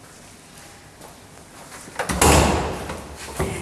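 A metal door thuds loudly about two seconds in, with a short echoing tail, then gives a lighter click near the end: a locked door being tried by its lever handle.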